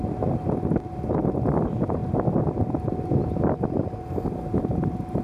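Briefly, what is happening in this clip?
A small fishing boat's engine running.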